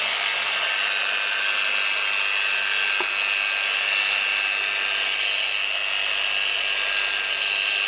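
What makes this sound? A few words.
car polisher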